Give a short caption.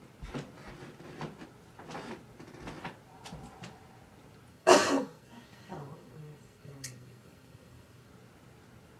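Scattered household knocks and bumps in a small room.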